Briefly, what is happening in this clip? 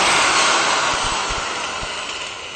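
Electric sheet-metal shear running and cutting through 1/16-inch steel sheet.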